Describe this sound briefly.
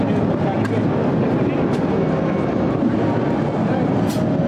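Dense, steady chatter of many overlapping voices in a busy trade-fair hall, with a few light clicks.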